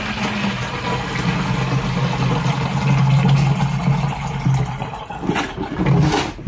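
Water poured from one plastic bottle into a plastic jug, refilling a steamer's water supply: a steady pouring fill that stops about five and a half seconds in, followed by a few light knocks as the bottles are handled.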